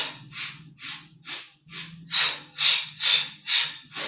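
A woman's short, sharp breaths in a steady rhythm of about two a second, sniffing in and blowing out in sets of four: the paced breath of the Pilates swimming exercise. The breaths grow louder about halfway through.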